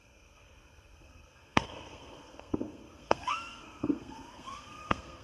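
A 500-gram fireworks cake starting to fire: after a near-quiet start, four sharp launch thumps come from about two seconds in, roughly one a second. After them come rising whines that climb in pitch and level off.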